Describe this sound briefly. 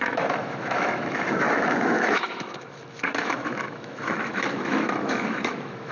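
Skateboard on asphalt: wheels rolling with a rough grinding noise, broken by several sharp clacks of the board slapping and knocking on the ground.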